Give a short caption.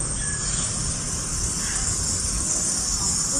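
Steady insect chorus, a continuous high trilling hum like field crickets, over a faint low rumble.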